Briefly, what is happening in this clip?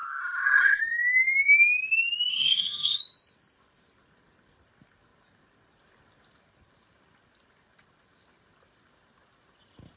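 A logarithmic sine sweep played by a smartphone's speaker through a handmade wooden back-loaded horn station.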